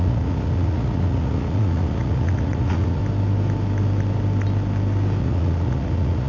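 Steady low mechanical hum with a fainter high tone over it, and a few faint ticks about three seconds in.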